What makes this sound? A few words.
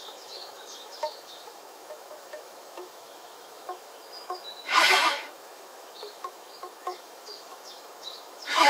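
shakuhachi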